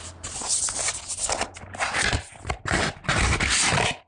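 Cardboard eyeshadow-palette packaging being handled, its paper sleeve sliding off the box. A run of rustling, scraping paper-on-cardboard sounds, loudest in the second half, with a short final scrape near the end.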